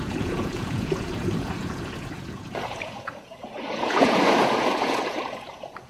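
Flowing water trickling steadily, then a louder rush of water that swells up past the middle and fades away near the end.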